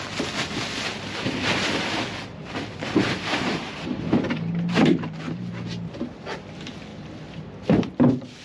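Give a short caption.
Thin plastic drop cloth crinkling and rustling as it is unfolded and spread out, with scattered knocks and clunks as paint cans and a bucket are set down on it.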